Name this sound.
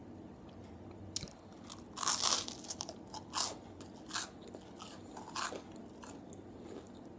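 toast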